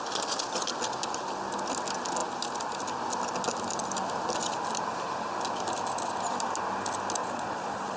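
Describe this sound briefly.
Irregular light clicks and taps, a few louder than the rest, over a steady background hiss and a faint low hum.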